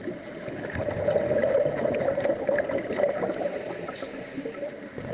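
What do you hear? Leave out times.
Scuba regulator exhaust bubbles heard underwater.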